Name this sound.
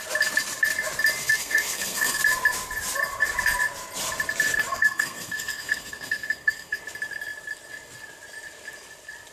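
dog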